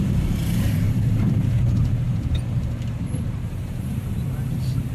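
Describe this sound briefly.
Steady low hum of a vehicle running with road noise, heard from on board while riding slowly through street traffic.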